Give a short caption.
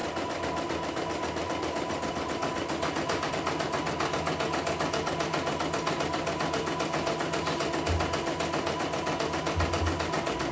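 CNY E900 portable computerized embroidery machine stitching a design: the needle runs at a steady fast rate while the hoop carriage moves the fabric.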